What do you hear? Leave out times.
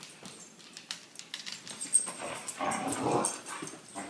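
Two dogs play-fighting over a rope toy on a couch.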